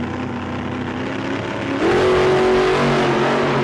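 An engine revving, with a sharp rise in pitch and loudness about halfway through, then holding high.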